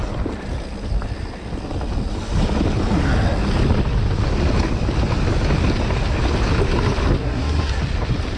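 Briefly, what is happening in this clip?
Steady wind buffeting on a rider's camera microphone during a fast enduro run, with a few short knocks over rough ground.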